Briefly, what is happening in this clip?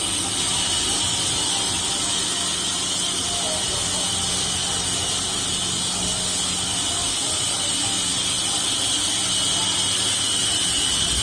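24-inch woodworking band saw running.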